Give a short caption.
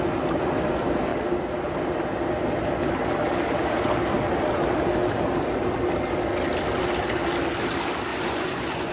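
Fishing boat's engine running steadily under way, with water rushing and splashing along the hull.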